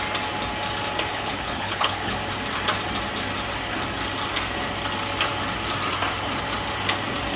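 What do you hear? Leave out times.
Flow wrap (pillow wrap) packing machine running empty.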